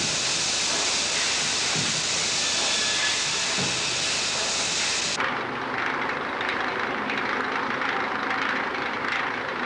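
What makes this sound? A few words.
steam winding engine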